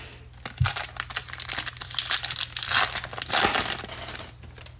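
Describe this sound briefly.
A 2021 Bowman baseball card pack being torn open by hand.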